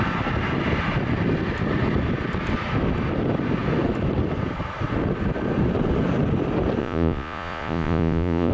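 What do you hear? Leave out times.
Boeing C-17A Globemaster III's four Pratt & Whitney F117 turbofans running at taxi power: a steady jet rumble with a faint whine on top as the transport taxis past.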